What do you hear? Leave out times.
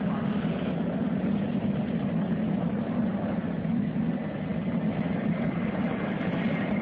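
Air ambulance helicopter running on the ground.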